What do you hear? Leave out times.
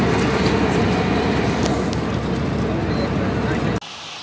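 Steady airliner cabin noise in flight.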